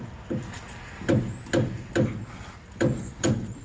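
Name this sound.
shock absorber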